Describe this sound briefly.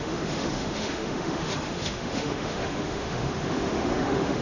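Steady rushing noise of a lava flow burning its way into a car.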